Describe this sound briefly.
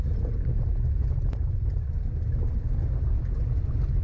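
4WD vehicle driving on a rough dirt track: a steady heavy rumble of engine and tyres on loose rocky ground, with a mid-pitched engine drone that fades in and out.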